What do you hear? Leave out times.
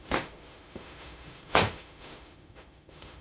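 Bubble wrap and plastic wrap crinkling and crackling as they are cut and pulled off a cardboard box, with many irregular sharp crackles and rustles.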